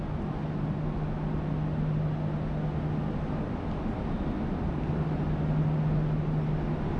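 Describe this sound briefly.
Steady road traffic noise with a constant low engine hum running underneath.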